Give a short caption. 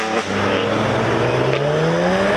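BMW M car engine revving hard, its pitch rising and falling again and again.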